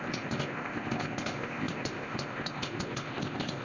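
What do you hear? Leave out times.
Small single-cylinder four-stroke hit-and-miss model engine running on petrol: a fast, steady mechanical clatter with sharp clicks at uneven intervals over it.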